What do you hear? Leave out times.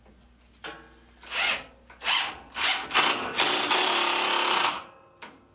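Cordless drill driving wood screws: several short pulses of the motor.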